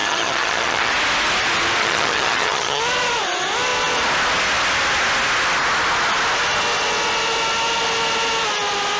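Brushless motors and propellers of a 4S FPV quadcopter (Booster 2207 2500kv motors), heard through its onboard Caddx Turtle V2 camera microphone. They make a harsh, tinny whine over a steady rush of prop wash and wind. The whine swoops up and down with the throttle about three and a half seconds in and rises again near the end.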